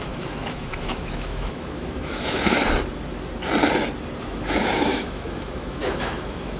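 A person slurping noodles during a meal: three loud slurps, each about half a second long and about a second apart, with faint clicks of utensils before and after.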